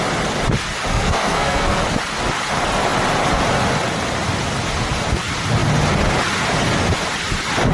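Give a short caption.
Heavy monsoon rain pouring steadily.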